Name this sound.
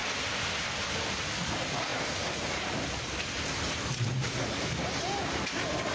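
wind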